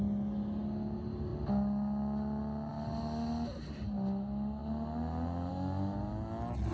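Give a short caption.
Car engine accelerating hard through the gears.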